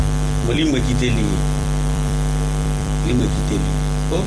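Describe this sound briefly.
Steady electrical mains hum, a constant low buzz with a ladder of overtones, running under the recording. Short stretches of a man's speech come in over it.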